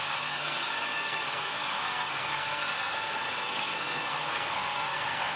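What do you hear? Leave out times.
Automatic multi-blade rip saw cutting a log lengthwise into several boards at once: a steady, even sawing noise with faint steady machine tones through it.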